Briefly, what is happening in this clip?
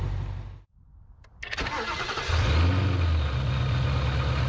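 Supercharged V8 of a Roush JackHammer Mustang.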